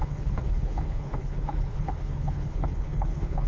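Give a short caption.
Turn-signal indicator ticking steadily inside the cabin of a 2021 Cadillac Escalade ESV, over the low hum of the idling engine while stopped.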